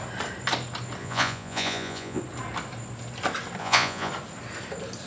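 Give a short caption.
Scattered clicks, taps and rattles of hands working plastic and metal parts of a Honda Ruckus scooter, pulling a wire through a tight gap.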